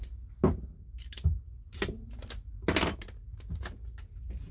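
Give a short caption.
Hand tools and sockets clinking and knocking on a cluttered metal-strewn workbench: a series of separate sharp metallic clicks and clanks.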